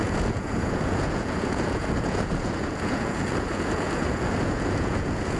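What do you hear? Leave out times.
Wind rushing over the microphone of a handlebar-mounted camera on a Honda Rebel motorcycle at steady road speed, with the bike's engine running underneath.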